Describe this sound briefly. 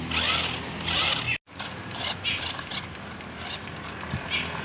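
Toy RC rock crawler's small electric motor and gearbox whirring and grinding in short throttle bursts as it crawls over dirt and twigs.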